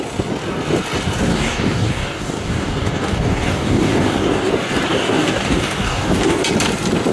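Enduro dirt bike engine revving and labouring as the rider works up rough terrain, its note rising and falling with the throttle, with a few sharp knocks near the end.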